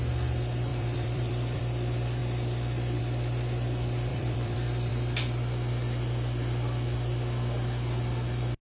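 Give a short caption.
Steady low mechanical hum with a light hiss, like a small motor or pump running.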